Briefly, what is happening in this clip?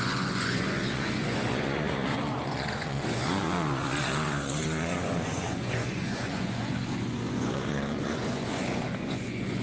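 Pit bike engines running and revving as several bikes ride round a dirt track. Their pitch rises and falls with the throttle.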